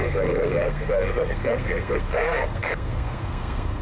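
A man muttering quietly in a quick run of short syllables, with a louder rising syllable about two and a half seconds in and a short sharp sound just after; a faint low hum underneath.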